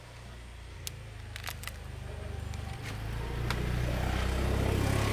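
A heavy engine running at a low steady speed, then speeding up and growing louder about two and a half seconds in. A few sharp clicks or knocks sound over it in the first half.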